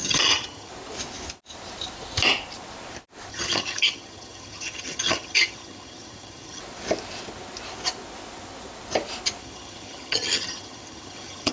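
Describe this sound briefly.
Kitchen knife cutting kiwi and strawberries on a wooden cutting board.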